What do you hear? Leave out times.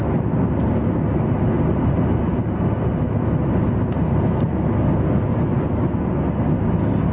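Steady, loud airliner cabin noise: the even rumble of the jet engines and air rushing past the fuselage, with a few faint clicks.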